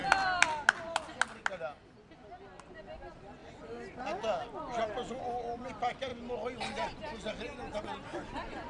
Porto Moniz, bus stop - taxi driver
taxi driver showing off the trunk of his car - decorated with pictures, badges, pendants and other stuff.
Porto Moniz, Portugal, 8 May 2015